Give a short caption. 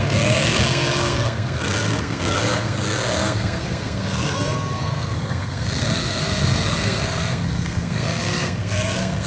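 Several demolition derby farm trucks' engines revving up and down over a steady low rumble, with sharp bangs of trucks colliding now and then.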